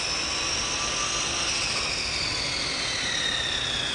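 Workshop machine's electric motor whirring, with a faint high whine that slowly falls in pitch as it spins down.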